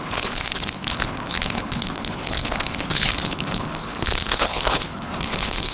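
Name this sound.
card pack wrapper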